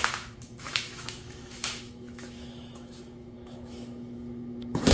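Handling noise: a few light clicks and knocks from hands on the bed's panels, and a louder bump near the end, over a faint steady hum.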